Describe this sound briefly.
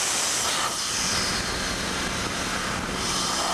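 BMW N54 twin-turbo inline-six running under load, heard from inside the engine bay: a loud intake rush and hiss over the engine's hum.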